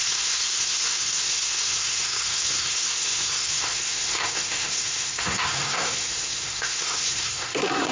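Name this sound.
frying food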